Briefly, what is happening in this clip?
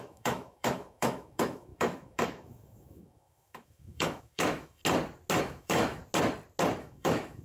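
Claw hammer driving roofing nails through steel siding trim.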